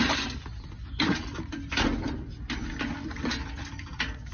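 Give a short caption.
Hungry chickens pecking and clucking, with a handful of sharp taps spread through.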